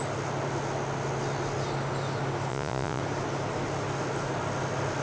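Diesel train engine running steadily as the train approaches in the distance: a low, even drone over a rumbling hum.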